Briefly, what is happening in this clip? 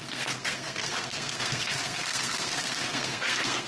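Clear plastic bag crinkling and rustling steadily as a bagged 3D printer is handled and worked out of its foam packing.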